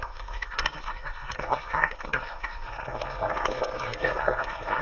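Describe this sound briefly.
River water sloshing and gurgling, heard with the microphone going under the surface.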